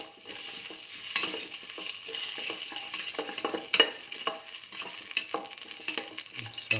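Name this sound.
frying pan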